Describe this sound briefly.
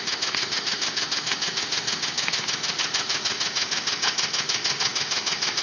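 Miller toy steam engine, a small single-cylinder horizontal engine on an electric Bakelite boiler, running at speed with a rapid, even chuffing beat and light mechanical clatter.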